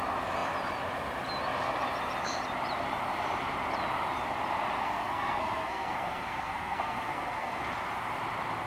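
Rattlesnake rattling its tail in a steady, unbroken buzz: a defensive warning.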